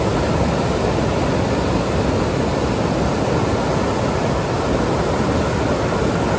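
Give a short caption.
Floodwater from an overflowing bayou rushing steadily across flooded ground.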